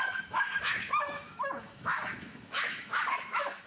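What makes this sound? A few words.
dog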